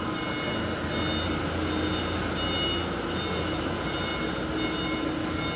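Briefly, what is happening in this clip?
Steady workshop background hum with a few small knocks and clicks as wire ends are screwed onto an electric motor's terminal block.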